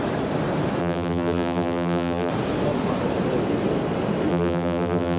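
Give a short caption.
Steady hubbub of a large, crowded exhibition hall, mixed with vintage O gauge three-rail tinplate model trains running on their track.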